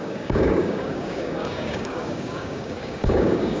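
Two steel-tip darts thudding into a bristle dartboard, about two and a half seconds apart, over a low hall murmur.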